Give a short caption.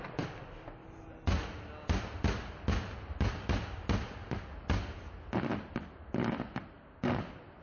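Daytime aerial firework shells bursting overhead.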